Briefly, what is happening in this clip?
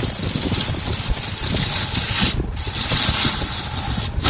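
Wood lathe spinning a wooden blank while a hand-held gouge cuts it: a continuous rough cutting and scraping noise over the machine's running hum. The noise is broken by about a dozen brief dips.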